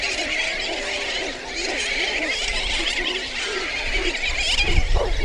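Field recording from an acoustic recorder of many birds calling at once: low, wavering, arching moans overlap one another, above a dense high-pitched chorus.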